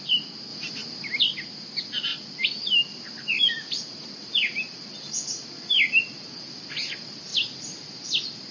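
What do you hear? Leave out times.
Many birds chirping and calling in short, quick notes over a steady high insect drone, like a backyard nature ambience.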